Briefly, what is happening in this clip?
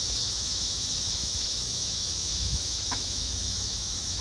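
Backyard hens clucking as they forage.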